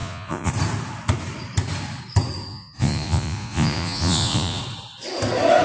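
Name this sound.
basketball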